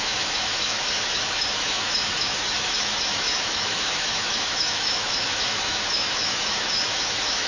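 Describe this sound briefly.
Burgsmüller L5.4 thread whirling head cutting the thread of a metal screw element: a loud, steady cutting noise, a hiss with a high fluttering whine over it.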